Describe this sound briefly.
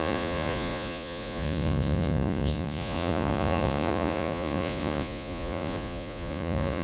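Intermodal freight cars rolling past on curved track, a steady rumble with the wheels squealing in thin high tones and clacking over the rail joints.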